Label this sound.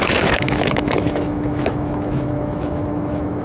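chip bag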